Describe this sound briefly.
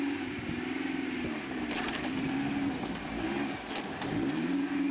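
Suzuki SJ 4x4's engine revving up and down over and over as the truck crawls down a steep bank into a stream. A few sharp knocks break in along the way.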